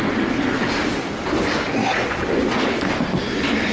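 Several chairs scraping and shifting as a group of people sit back down at a table, with a few light knocks among the shuffling.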